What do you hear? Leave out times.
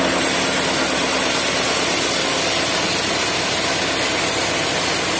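Sawmill machinery running steadily and loudly.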